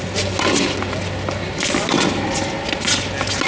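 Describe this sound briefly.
Tennis rally on a hard court.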